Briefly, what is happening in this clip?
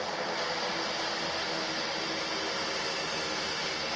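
Twin Garrett TPE331 turboprop engines of a Sita Air Dornier 228 running as the plane taxis: a loud, steady propeller drone with a high turbine whine held over it.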